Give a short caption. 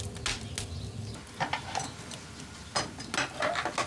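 Irregular metallic clanks and knocks of iron tools and plates as cow horn is heated and worked by hand for comb making.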